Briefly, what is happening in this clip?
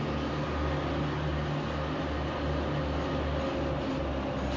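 Diesel locomotive running steadily as it leads a train through a tunnel, heard from an open car behind it.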